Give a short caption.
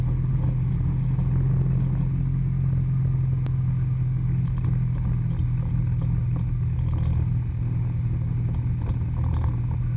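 Wakeboard tow boat's engine running steadily at towing speed, a loud constant drone, with water rushing past the hull.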